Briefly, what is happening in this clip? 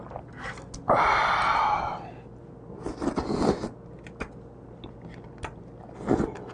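Close-miked eating sounds.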